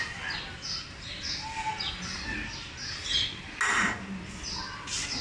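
Small birds chirping repeatedly in short high chirps, several a second. About three and a half seconds in, a spoon clinks once, sharply, against a dish.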